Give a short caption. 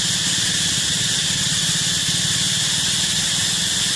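Steady insect chorus: an unbroken, high shrill drone that does not change, over a low steady hum.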